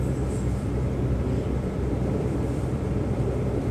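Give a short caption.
Steady running noise heard inside an Alstom Coradia LINT 54 diesel railcar under way. It is a low, even drone from its underfloor diesel engine with the rumble of wheels on the rails.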